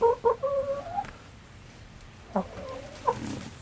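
Hen clucking: a quick run of short calls in the first second, one of them drawn out, then two more short calls later.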